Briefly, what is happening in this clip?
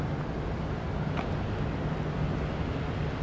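Street ambience dominated by a steady, low engine drone.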